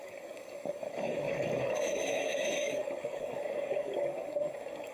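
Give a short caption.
Underwater ambience heard through a dive camera housing: a steady muffled hum, broken by a scuba diver's regulator breathing.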